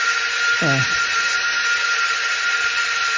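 Electric lift motors of a 1/12-scale HG P805 Patriot launcher model running steadily with a thin high whir and a fixed tone, slowly raising the heavy missile tube box and antenna under load.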